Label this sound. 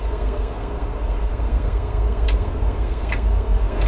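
handling noise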